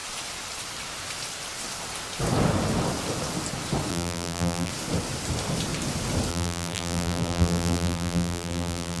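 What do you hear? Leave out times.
Steady rain falling.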